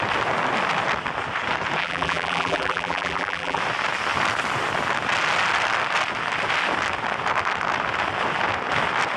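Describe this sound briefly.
Steady rushing, crackling noise of riding a bicycle along a paved road: wind and road noise on the bike-mounted camera's microphone, with no let-up.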